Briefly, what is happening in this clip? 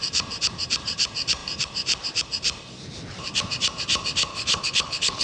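Hand scraper cutting a crosshatch pattern into the cast-iron dovetail of a metal planer cross slide.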